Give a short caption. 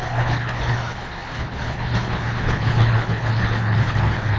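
Thunder rumbling low and building in loudness.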